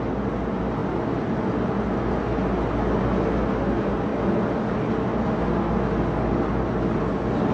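Steady machine hum and hiss: several held low tones over an even noise bed, unchanging throughout, like a fan or air-conditioning unit picked up by the microphone.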